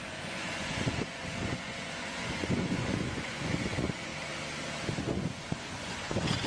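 Crawler tractor's engine running steadily as it pulls a rotary puddling harrow, with wind buffeting the microphone in irregular low gusts.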